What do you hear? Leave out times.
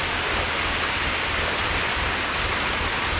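Steady rushing and splashing of floodwater as people wade through a flooded road, with a low rumble underneath.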